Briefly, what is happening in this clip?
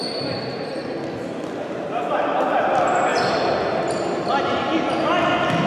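Futsal play in a sports hall: shoes squeaking on the court floor and the ball being kicked.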